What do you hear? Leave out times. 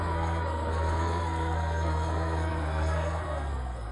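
Off-road pickup truck's engine running at low revs with a steady low hum and a faint steady whine.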